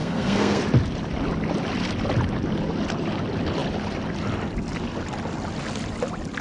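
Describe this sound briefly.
Kayak paddle strokes splashing and dripping in choppy harbour water, with wind buffeting the microphone and irregular sharp splashes and knocks.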